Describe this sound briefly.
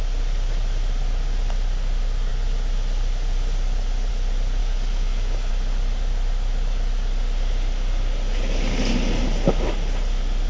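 2020 Ford Ranger 4x4 pickup driving an off-road trail: a steady low rumble.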